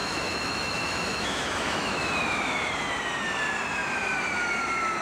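Jet engine whine over a rushing roar. A steady high whine gives way, about a second in, to a whine that falls slowly and steadily in pitch.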